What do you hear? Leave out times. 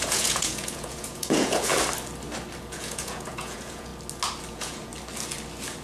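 Tissue paper and paper shred rustling and crinkling as cardboard boxes are pushed into a plastic basket.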